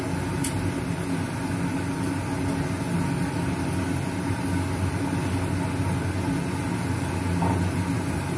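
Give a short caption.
Lidded pot of papaya lodeh broth simmering on the stove: a steady low rumble of heat and bubbling, with a few faint ticks.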